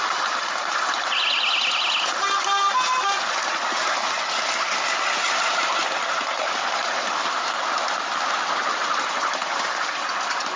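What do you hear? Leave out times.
Miniature railway train running steadily, with the rumble and light clicking of small wheels on the track heard from the riding car.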